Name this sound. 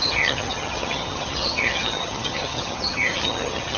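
bird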